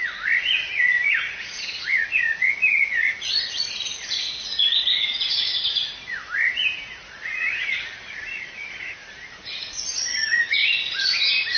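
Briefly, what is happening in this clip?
Small birds chirping and calling, with many short, quick notes overlapping almost without pause, over a faint steady high hiss.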